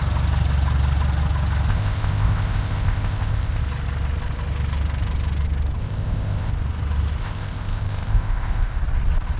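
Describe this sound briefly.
Light propeller aircraft's piston engine running steadily, with a strong deep rumble.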